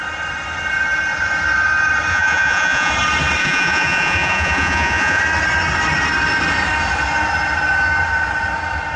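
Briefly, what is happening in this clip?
Bombardier Flexity M5000 trams running on street track, an electric whine over the rumble of wheels on rail.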